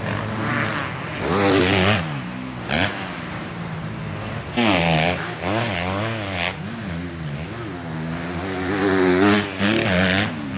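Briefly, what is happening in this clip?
Several MX2 250cc motocross bike engines revving hard and easing off as the bikes ride through the jumps. The pitch rises and falls over and over, the throttle snaps shut a number of times, and the engines of several bikes overlap.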